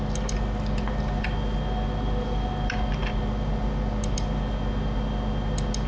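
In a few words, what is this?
mouse and keyboard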